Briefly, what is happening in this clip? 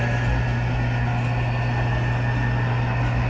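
Electric lift motor of a pop-up TV cabinet running, raising the screen out of the desk with a steady, even hum.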